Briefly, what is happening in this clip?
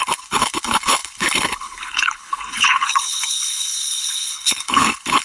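Scuba diver breathing through a regulator underwater.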